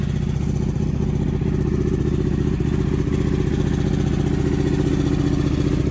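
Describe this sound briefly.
Motorcycle engine running steadily at low revs, with no revving.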